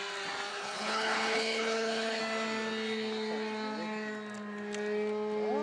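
Model Piper Cub's engine running with the aircraft held on the ground: one steady engine note that rises as the throttle is opened about half a second in, holds, then drops back as it is throttled down near the end.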